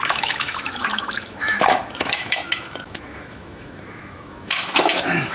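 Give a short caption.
Water splashing and sloshing in aluminium pots as raw chicken feet are handled in them, with scattered clinks and knocks of the metal pots.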